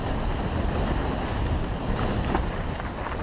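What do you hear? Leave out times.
Wind buffeting a helmet camera's microphone during a fast mountain-bike descent, over a heavy low rumble with scattered knocks and rattles from the bike on rough dirt trail.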